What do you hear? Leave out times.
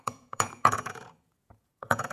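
Spoon stirring coffee in a mug: irregular runs of clinking and scraping against the mug's sides, with short pauses between them.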